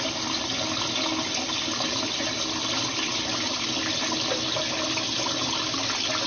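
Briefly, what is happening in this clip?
LG Twin Wash Mini washer filling, water pouring into the drum onto the clothes with a steady rush that starts suddenly.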